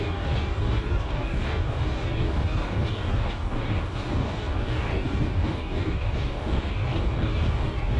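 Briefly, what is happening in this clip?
Wind buffeting the microphone of a bicycle rider's camera while riding at speed, a steady rushing noise.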